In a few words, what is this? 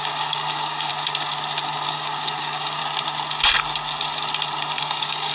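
speargun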